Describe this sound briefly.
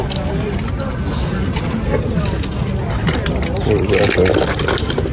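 Background voices in a busy outdoor market.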